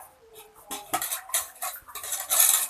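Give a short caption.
Stainless steel utensils clattering.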